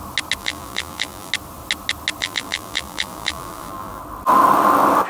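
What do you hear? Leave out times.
iPhone on-screen keyboard clicks as a text message is typed.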